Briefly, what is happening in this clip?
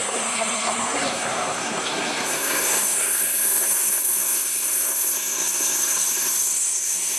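ČD express passenger coaches rolling past with a loud rumble and clicks of the wheels over rail joints.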